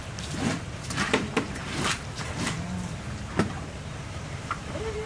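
Large banana leaves being handled and laid out on a table: a scatter of crackling rustles and light knocks.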